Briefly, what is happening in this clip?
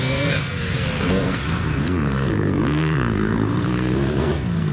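Dirt bike engines revving hard as riders race by on a dirt track, the pitch climbing and dropping again and again with throttle and gear changes. Several bikes are heard at once, their sounds overlapping.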